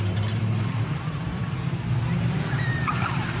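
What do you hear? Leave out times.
Engines of a pack of 1600-class hatchback race cars running together on a dirt oval, a steady drone.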